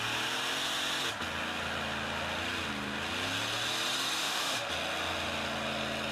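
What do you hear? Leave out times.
A 2014 GMC Sierra pickup doing a burnout: the engine revs hard, its pitch rising and falling several times, over the hiss of the spinning rear tyres.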